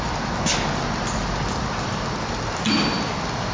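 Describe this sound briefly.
Steady low hum of shop background noise with a few scattered clanks and knocks.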